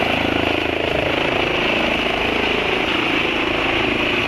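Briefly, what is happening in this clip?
Eurocopter EC135 (Airbus H135) twin-turbine medical helicopter at take-off power, lifting off and climbing away: loud, steady turbine whine over rotor noise.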